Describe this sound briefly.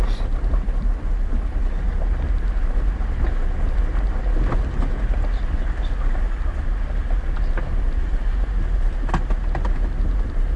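Chevy Silverado 4x4 pickup driving over a rough, rocky dirt road, heard from inside the cab: a steady low rumble of engine and tyres, with a few sharp knocks and rattles.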